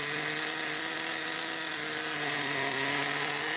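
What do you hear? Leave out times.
Small O.S. nitro engine in an RC monster truck idling steadily while it is being tuned, its pitch sagging briefly a few times.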